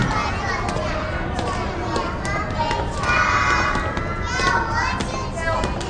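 A group of young children chattering and calling out together, many small voices overlapping at once.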